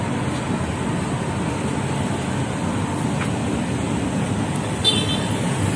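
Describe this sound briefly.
Steady city road traffic noise, a low rumble of passing vehicles.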